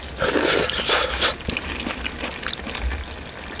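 Soft eating sounds: a few short slurping and chewing noises in the first second and a half, then faint scattered clicks.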